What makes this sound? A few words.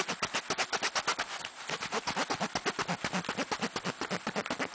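clicking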